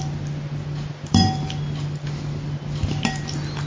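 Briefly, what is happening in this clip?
Metal fork clinking and scraping against a ceramic bowl while twirling spaghetti in tomato sauce, with chewing in between. Sharp clinks come scattered throughout.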